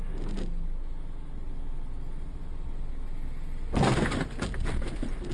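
Steady road and engine rumble from inside a car on a wet road. About four seconds in, a loud, rough noise lasts about two seconds.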